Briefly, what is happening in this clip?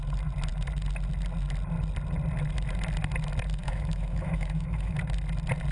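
Wind rumbling over the microphone of a camera riding on a mountain bike down a dirt trail, with constant small rattles and knocks from the bike and mount over the bumpy ground.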